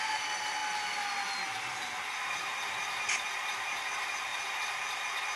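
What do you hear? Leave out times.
Sound decoders in HO-scale model diesel locomotives playing diesel engine sound.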